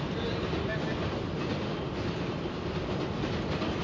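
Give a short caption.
Kawasaki R110A subway train running on elevated track, heard from inside at the front of the car: a steady rumble and clickety-clack of the wheels over the rail joints.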